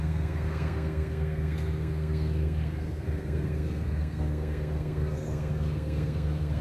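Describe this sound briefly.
A steady low engine drone, with a few faint clicks over it.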